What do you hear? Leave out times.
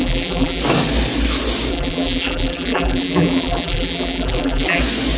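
Cookware clatter from a pot of sweet potatoes being checked.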